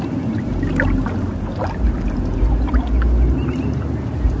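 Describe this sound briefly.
Light plastic clicks and taps from handling model-kit parts and a plastic sprue with side cutters, over steady background noise.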